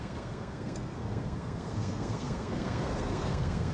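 Sea waves washing against a rocky shore, with wind buffeting the microphone; the low rumble swells louder in the second half.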